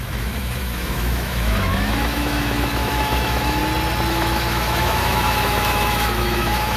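Bulldozer's diesel engine running hard, a loud low steady rumble. About one and a half seconds in, a whine comes in and rises slowly in pitch.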